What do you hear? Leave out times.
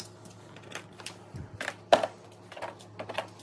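Plastic hydroponic net cups clicking and tapping as they are pulled from a stack and pressed into the holes of a plastic container lid.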